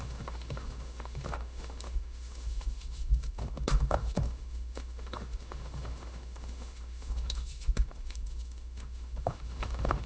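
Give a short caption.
Soft blocks of dyed gym chalk squeezed, rubbed and crumbled between the fingers: irregular dry crunches and crumbling, with a steady low hum underneath.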